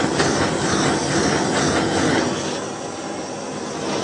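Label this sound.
blowtorch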